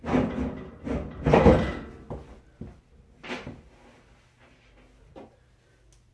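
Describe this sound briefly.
Drawers and panels of a flat-pack filing cabinet being pushed, banged and knocked into place.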